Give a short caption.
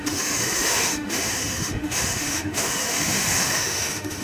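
Wood lathe running, with a tool or abrasive rasping against the spinning wood.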